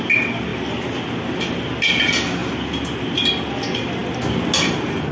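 A steel ladle clinking lightly a few times against a steel bowl and an iron kadhai as excess frying oil is taken out, the loudest clink about one and a half seconds in, over a steady low hiss.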